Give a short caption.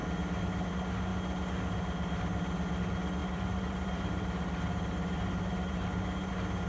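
Vestel CMI 9710 front-loading washing machine in its final spin at 800 rpm: a steady hum and whir that holds the same speed throughout.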